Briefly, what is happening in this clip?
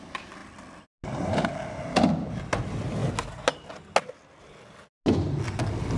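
Skateboard wheels rolling on concrete, with the sharp clacks of tail pops, landings and board impacts on ledges and rails, in a string of short clips split by brief silences. In one clip the skater slams and the board clatters away.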